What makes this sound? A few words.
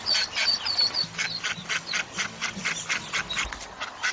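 duck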